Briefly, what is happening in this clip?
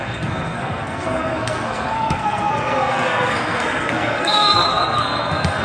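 Indoor volleyball in a large sports hall: many players and spectators calling out and chattering, with balls being struck and bouncing on the court.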